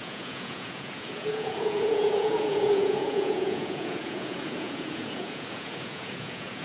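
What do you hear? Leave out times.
Rainforest ambience: a steady rushing hiss with a thin, high, unbroken whine over it. Birds call here and there.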